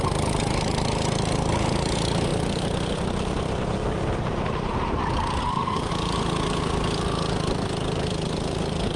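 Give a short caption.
Small go-kart engine running on a grass track.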